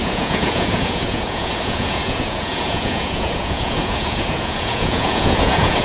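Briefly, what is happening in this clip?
LHB passenger coaches of an Indian Railways express running past at speed: a loud, steady rush of wheel and track noise with a rapid rhythmic clatter.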